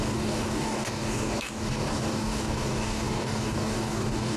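Steady mechanical hum with a constant low tone. Two short clicks of a fork against an enamel plate come about a second in and again half a second later.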